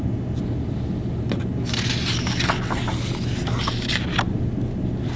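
A picture book's paper page being turned, with soft rustles about one and a half seconds in, then the hand brushing and smoothing the new page flat, over a low steady hum.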